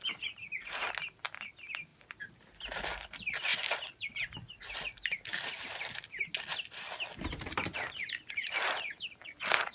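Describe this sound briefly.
Young broiler and Sasso chickens peeping continuously in many short falling calls, over the rustle and clatter of feed pellets being stirred by hand in a bowl.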